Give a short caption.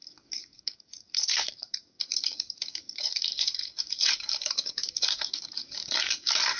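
Close crinkly rustling with many sharp clicks and taps, from hands handling things on the desk.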